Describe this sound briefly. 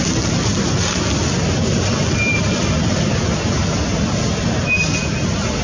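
Steady outdoor background rumble and hiss.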